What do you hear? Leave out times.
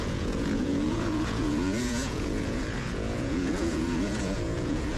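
Enduro dirt bike engine revving up and down over and over as it is ridden hard through sand.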